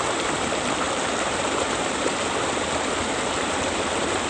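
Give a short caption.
Small rocky river rushing over stones in shallow rapids: a steady rush of running water.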